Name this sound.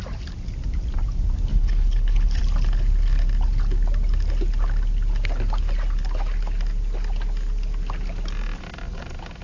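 wind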